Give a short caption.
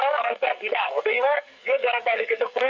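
Speech only: a person talking in Nepali in a recorded radio programme, with brief pauses.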